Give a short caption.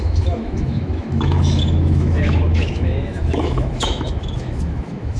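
A rally of frontón a mano: the ball struck by bare or gloved hands and smacking off the front wall and the concrete floor in sharp knocks at irregular intervals, with players' voices around them.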